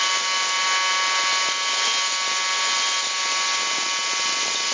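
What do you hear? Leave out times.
CNC router spindle whining at high speed together with a steady, loud hiss of compressed air blasting air and oil at the cutter while the endmill mills the sheet.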